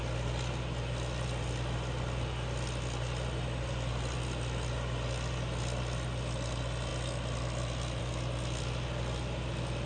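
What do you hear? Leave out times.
T. Charoen Kanchang rice combine harvester running steadily while it cuts a standing rice crop: a constant loud engine drone with a deep hum and the noise of its working machinery, unchanging throughout.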